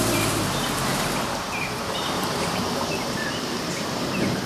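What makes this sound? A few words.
bird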